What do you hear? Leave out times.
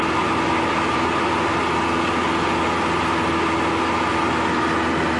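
Single-engine light aircraft's piston engine and propeller running steadily in flight, heard from inside the cockpit.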